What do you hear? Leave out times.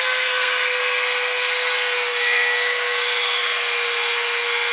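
INGCO mini die grinder (rotary tool) running at full speed with a small abrasive cut-off disc grinding through a steel nail: a steady high motor whine over a harsh grinding hiss, the pitch sagging slightly now and then.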